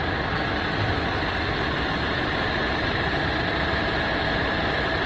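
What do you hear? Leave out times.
Steady hum of city traffic, an even rushing noise with no distinct events.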